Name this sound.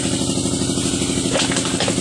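engine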